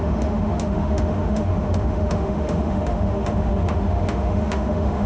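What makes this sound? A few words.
hammer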